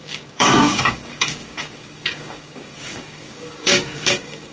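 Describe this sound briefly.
A metal ladle knocking and scraping against a large aluminium pot while spreading a layer of cooked rice. There are about eight short, separate clinks and scrapes with quiet gaps between.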